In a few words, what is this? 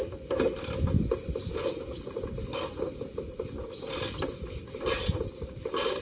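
streetlight fixture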